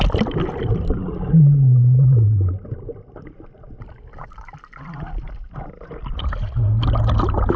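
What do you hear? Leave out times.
Seawater sloshing and gurgling around a camera at the surface, with splashes as it dips in and out of the water.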